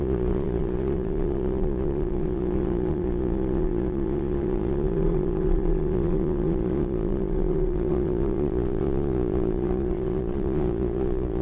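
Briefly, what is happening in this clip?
CFMoto 400NK motorcycle's parallel-twin engine under way at speed.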